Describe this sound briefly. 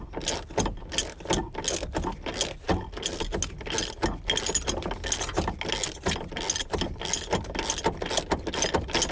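Hand ratchet clicking in a steady, quick run of sharp clicks as it backs out a seat belt's upper anchor bolt.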